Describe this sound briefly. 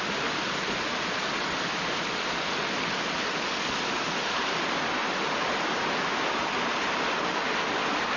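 Steady rush of flowing water, even and continuous.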